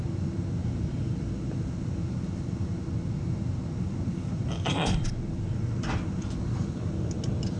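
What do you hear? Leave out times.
Steady low rumble with scattered clicks and knocks.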